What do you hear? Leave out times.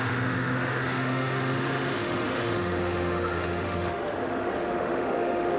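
Jet aircraft taxiing close past, its engines running with a steady whine made of several held tones.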